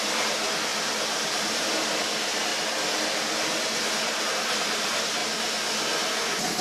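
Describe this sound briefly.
Steady hissing machine noise, even throughout.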